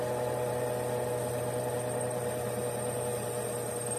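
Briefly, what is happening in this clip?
A motor-driven workshop machine tool running steadily with a high whine, working metal parts.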